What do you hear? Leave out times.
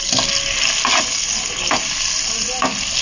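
Minced garlic sizzling steadily in melted butter in a stainless steel pot.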